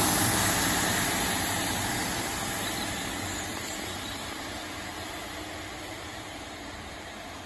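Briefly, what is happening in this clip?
A Northern Class 156 diesel multiple unit running along the platform, engine and wheels on the rails with shifting whining tones.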